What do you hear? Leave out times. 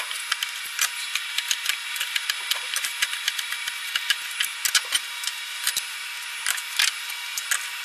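ShopBot CNC router's spindle running and cutting into MDF, a steady noisy sound with a high whine.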